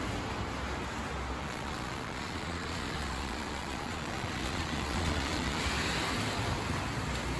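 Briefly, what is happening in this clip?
Strong wind and rain: a steady rushing hiss, with wind rumbling on the microphone and swelling now and then.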